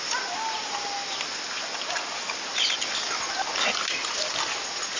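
Eating noises from chewing and sucking on cooked mutton bones: scattered small wet clicks and smacks, then one loud, short sucking sound near the end as marrow is drawn out of a bone.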